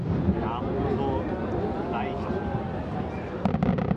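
Firework cylinder shells bursting in the sky: one sharp bang just after the start and a quick cluster of cracking reports near the end, with spectators' voices in between.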